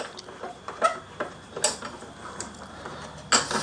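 Light, irregular metal clicks and ticks as a small bolt is set into a small bench vise, with a louder, longer scraping noise near the end.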